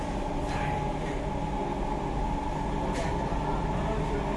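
Interior of a C151B MRT train running along the track: a steady rumble of the wheels and car with a steady whine over it and a few faint ticks.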